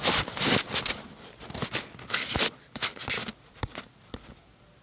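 Handling noise: fabric rustling and scraping against the recording device's microphone, a dense run of crackling bursts that thins to a few scattered clicks after about three and a half seconds.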